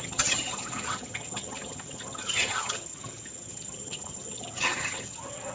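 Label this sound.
simmering curry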